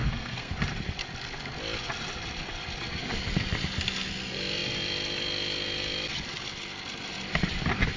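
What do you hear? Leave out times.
Moped engine running under way, with wind buffeting the microphone and knocks from the ride over bumpy ground.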